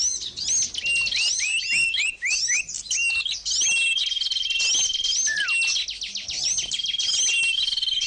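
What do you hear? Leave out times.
Loud, dense chorus of many small songbirds chirping, trilling and whistling over one another, a mixed 'sapu jagat' bird-lure recording meant to draw in wild small birds.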